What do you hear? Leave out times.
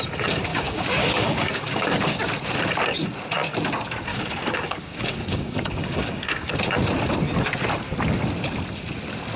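Water splashing and slapping against the hull of a Prindle 16 catamaran as it gets under way, with wind buffeting the microphone. Frequent short knocks and splashes, with one loud knock at the outset.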